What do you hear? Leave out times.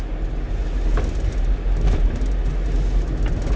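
A 1-ton truck driving on the expressway: steady low engine and road rumble, with a few short knocks from bumps in the road.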